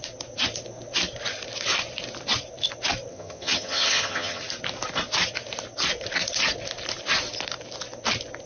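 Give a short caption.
Glossy slime being stretched, pressed and folded by hand: a quick, irregular run of sharp sticky pops and crackles with stretches of tearing sound as it pulls apart.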